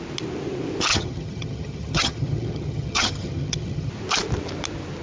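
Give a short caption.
Ferrocerium rod struck with the spine of a knife, throwing sparks into tinder.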